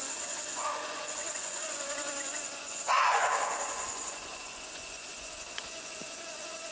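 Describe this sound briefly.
Mosquitoes whining close to the microphone, the pitch wavering as they fly about.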